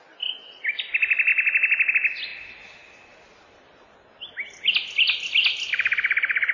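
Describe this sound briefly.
A songbird singing in short phrases, each a fast trill of repeated notes.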